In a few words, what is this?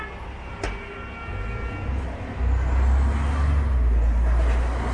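street traffic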